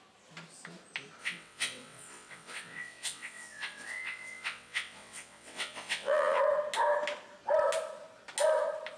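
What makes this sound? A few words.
dog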